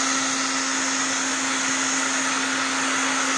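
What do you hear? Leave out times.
Black & Decker heat gun running on its high setting: a steady blowing hiss of fan and hot air with a constant low hum.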